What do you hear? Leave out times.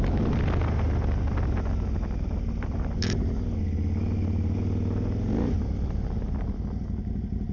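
Aprilia Caponord's V-twin engine running under way, its note rising and falling with the throttle.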